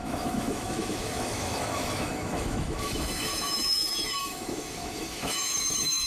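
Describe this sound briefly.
JR East 189 series electric multiple unit running on the rails, its wheels squealing with high-pitched squeals that come and go over a steady running noise.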